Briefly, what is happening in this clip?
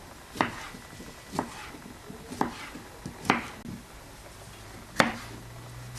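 Serrated knife slicing cucumber on a wooden cutting board.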